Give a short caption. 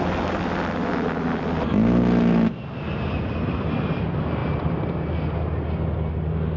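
A-10 Thunderbolt II's twin turbofan engines on low passes: a loud, continuous whine and rumble whose pitch slides as the jet goes by. The sound changes abruptly several times.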